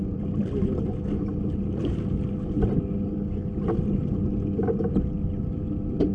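Boat's outboard motor running with a steady low hum, with wind on the microphone and several short, sharp knocks on the boat.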